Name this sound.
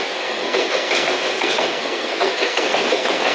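freight train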